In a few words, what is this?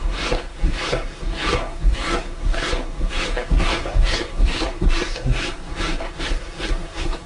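leather rubbing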